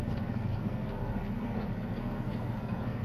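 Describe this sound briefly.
Semi truck's diesel engine running steadily as the truck drives slowly, heard inside the cab.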